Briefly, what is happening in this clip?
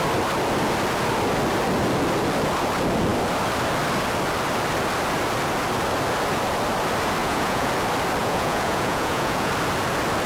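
Freefall wind blasting across the camera's microphone during a tandem skydive: a loud, steady rush of noise that begins as the pair leaves the aircraft.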